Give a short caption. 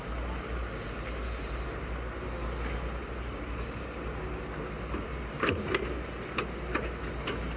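Caterpillar hydraulic excavators' diesel engines running steadily under load.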